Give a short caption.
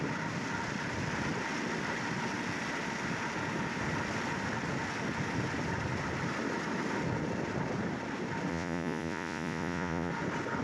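Tümosan 5275 tractor's diesel engine running steadily under load, driving a Türkay drum mower cutting standing triticale. A loud, continuous mechanical din with a steady high whine from the spinning drums.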